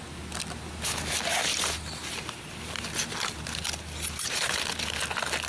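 Hands rummaging in a fabric messenger bag: irregular rustling of the heavy fabric and packaging, with scattered light clicks and knocks as items are moved about.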